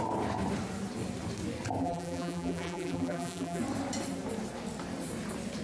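Hall noise from a school band settling on a stage before playing: low murmuring voices and small knocks, with one sharp knock about two seconds in.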